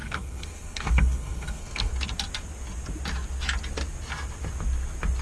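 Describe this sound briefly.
Irregular light clicks and ticks of hands handling wires and small parts on an LCD monitor's circuit board, over a low steady hum.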